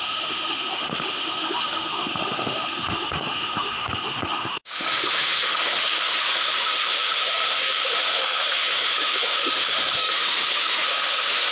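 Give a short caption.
Small rocky stream flowing: a steady rush of water.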